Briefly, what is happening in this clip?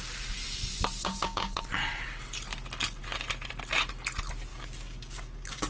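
Cola poured from a plastic Pepsi bottle into a glass mug.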